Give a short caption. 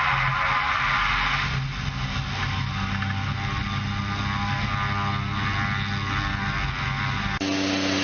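Single-engine propeller plane's engine and propeller droning, with wind rushing over a wing-mounted camera, through landing and rollout on a grass airstrip.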